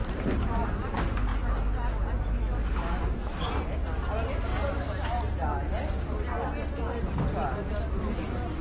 Green Market, Marktpl., Hamm, Germany - walking along stalls
walking East to West along the stalls, beginning in Oststr.
fewer stalls, fewer shoppers than other wise, every one waiting patiently in queues, chatting along…
Nordrhein-Westfalen, Deutschland, 2 April